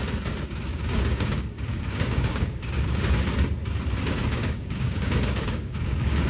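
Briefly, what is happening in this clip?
Freight train of gondolas and hopper cars rolling past close by, its steel wheels clacking on the track in a steady rhythm.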